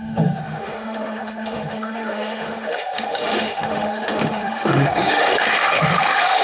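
Washing machine filling with water at the start of its wash cycle: water rushing in with a steady hum, growing louder.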